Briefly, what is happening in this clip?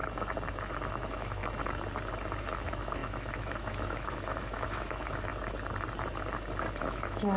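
Stew bubbling steadily in an earthenware güveç pot under a baking-paper cover, a dense fine crackle of simmering: the dish is still cooking and not yet done.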